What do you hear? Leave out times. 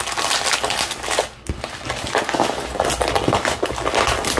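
Plastic packaging crinkling and crackling in irregular bursts as a diamond-painting canvas is handled and worked back into it.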